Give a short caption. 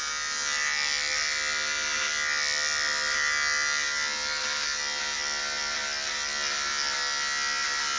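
Electric beard trimmer buzzing steadily as it cuts through beard growth along the jaw and neck.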